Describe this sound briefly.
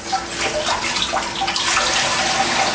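Kitchen tap running full into a glass bowl in a stainless steel sink, splashing as vegetables are rinsed by hand.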